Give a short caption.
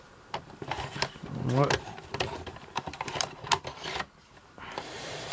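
Hard plastic parts of a toy playset being handled: a scattered series of sharp clicks and knocks, with stretches of plastic rubbing and scraping.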